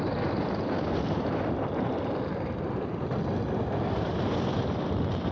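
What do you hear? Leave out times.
Steady wind buffeting the microphone, mixed with the engine drone of wooden fishing boats motoring past on the water.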